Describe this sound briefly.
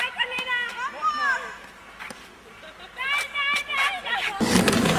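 Tennis balls struck with rackets in a rally, a scatter of sharp hits.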